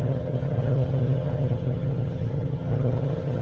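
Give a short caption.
Hangkai 12 hp outboard motor running steadily at cruising speed as the boat moves over the sea.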